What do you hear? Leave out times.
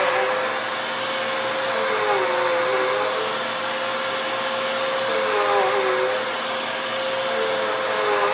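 Vacuum cleaner running steadily: a constant whine over a broad rush of air.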